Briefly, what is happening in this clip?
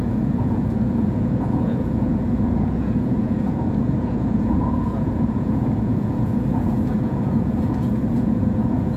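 Busan-Gimhae light rail train running at steady speed, heard from inside the car: a continuous low rumble of wheels on rail with a faint steady whine over it.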